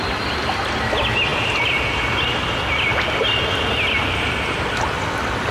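Garden fountain water splashing steadily into its basin, with a small bird chirping repeatedly over it from about a half to three and a half seconds in.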